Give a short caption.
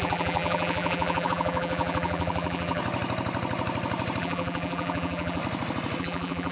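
Single-cylinder diesel engine of a two-wheel hand tractor running steadily under load as it churns through a flooded rice paddy, a fast even chugging.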